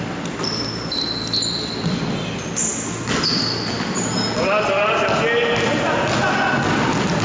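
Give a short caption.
Basketball being dribbled on a hardwood gym floor during play, with sneakers squeaking and voices shouting in the echoing hall.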